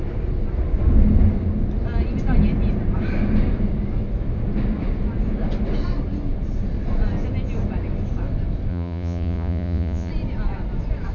from Yuyuan Garden Station to South Shaanxi Road Station, Binaural recording, Zoom H6+ Soundman OKM II
Huangpu, Shanghai, China